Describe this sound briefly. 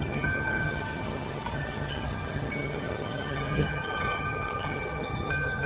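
Large metal tube wind chime ringing in gusty wind.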